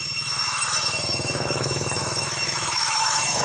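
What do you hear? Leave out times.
Insects singing in a steady, high-pitched drone, with stretches of soft, indistinct background noise rising and falling beneath it.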